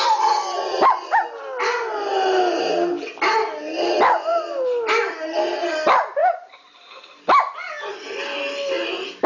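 Dogs howling, long howls that slide down in pitch broken by sharp yips and barks, with a short lull about six and a half seconds in.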